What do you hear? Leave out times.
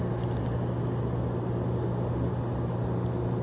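A steady low machine hum with a faint hiss throughout.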